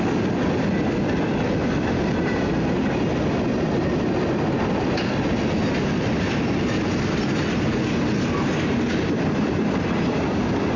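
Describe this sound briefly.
Covered hopper cars of a freight train rolling past, a steady, loud noise of steel wheels running on the rails with the rattle of the cars.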